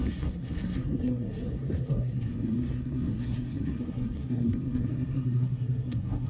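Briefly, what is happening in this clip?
Crackling rustles of a plastic bag being handled as tangled fishing line and litter are stuffed into it, over a steady low drone.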